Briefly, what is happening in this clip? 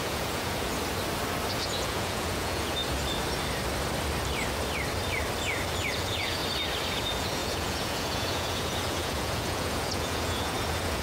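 Steady woodland ambience, an even outdoor hiss.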